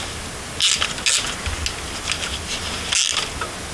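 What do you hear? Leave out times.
Socket ratchet clicking in short runs as a nut on a small electrical terminal is turned.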